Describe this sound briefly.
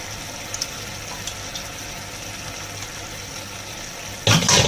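A pan of pork and enoki mushrooms sizzling faintly.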